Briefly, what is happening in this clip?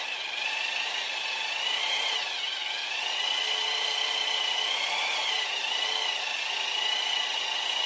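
Corded electric drill driving a 1-3/4-inch Lenox hole saw, cutting to enlarge the coupler hole in the CNC router's aluminium frame plate. The motor whine is steady, wavering in pitch as the load on the saw changes, with a couple of brief dips as the cut bogs and recovers.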